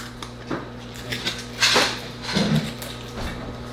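A plastic supplement bottle being unscrewed and capsules shaken out into a hand: a series of clicks and rattles, loudest about two seconds in.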